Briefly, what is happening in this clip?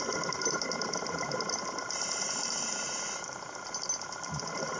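Scuba diver breathing through a regulator underwater.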